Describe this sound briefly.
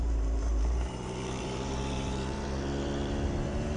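Yamaha Jog mini bike's small two-stroke scooter engine running steadily under way, its pitch rising and falling slightly, with heavy wind rumble on the microphone.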